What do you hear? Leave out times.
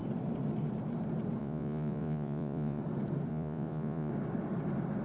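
Steady drone of an Airbus A330-200 airliner cabin in cruise: engine and airflow noise.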